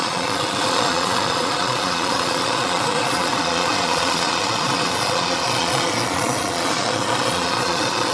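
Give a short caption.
Gas torch flame burning with a steady, unbroken rushing noise as it heats a crucible of molten gold.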